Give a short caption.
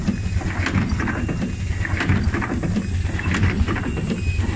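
SKP-1N rotary aluminium coffee capsule filling and sealing machine running.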